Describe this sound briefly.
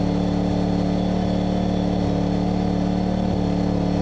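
A John Deere walk-behind lawn mower's small engine runs on its own, a steady, unchanging drone.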